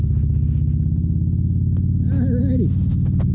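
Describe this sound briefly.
Large touring motorcycle riding past at low speed.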